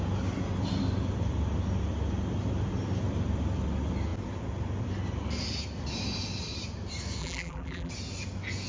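Piglets squealing in several short, harsh bursts about halfway through, over a steady low rumble.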